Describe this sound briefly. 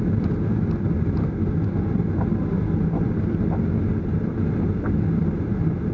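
Steady low rumble inside a jet airliner's cabin, from its engines at idle while the aircraft taxis slowly or holds on the taxiway.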